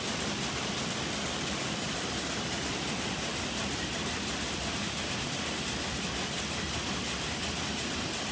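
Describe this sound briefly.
Many rapier jacquard looms running together in a weaving shed, a steady, dense mechanical clatter of beating and shedding.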